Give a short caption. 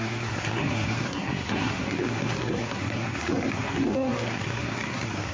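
Steady rain falling over the low, steady hum of a JCB 3DX backhoe loader's diesel engine running.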